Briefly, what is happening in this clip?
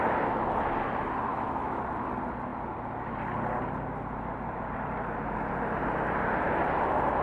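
Propeller aerobatic plane's nine-cylinder M-14P radial engine droning through aerobatic figures.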